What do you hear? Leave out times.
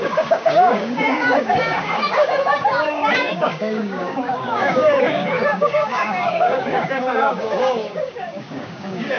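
A group of people shouting and laughing over one another while splashing about in waist-deep water.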